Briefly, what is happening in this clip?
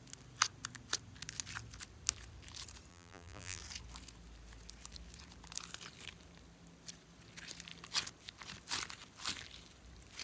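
Sticky slime being peeled out of a plastic container and stretched by hand, making an irregular run of small crackles and pops.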